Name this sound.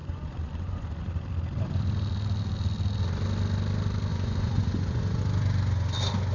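UTV engine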